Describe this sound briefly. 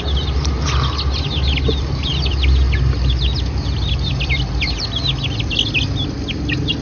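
A flock of chickens calling, with many short high cheeps that fall in pitch throughout, and some clucking. Under the calls runs a steady low rumble.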